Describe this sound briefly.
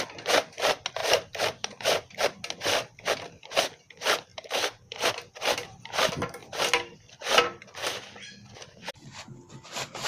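Homemade plastic jerry-can cord reel being turned to wind in its red extension cable.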